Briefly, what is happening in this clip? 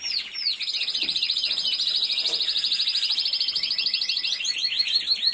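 Spanish timbrado canaries singing.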